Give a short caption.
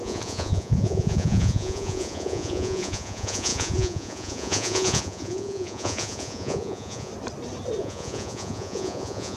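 Pigeons cooing, several voices overlapping in a steady low warble.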